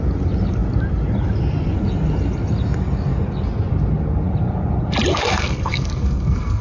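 A bass released by hand kicks free and splashes back into shallow pond water: one short, sharp splash about five and a half seconds in, the loudest sound. Before it, a steady low rumble.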